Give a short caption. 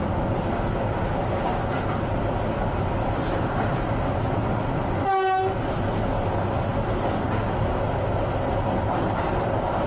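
Passenger train running along the track, a steady rumble of wheels on the rails heard from a carriage window behind the PKP Intercity locomotive.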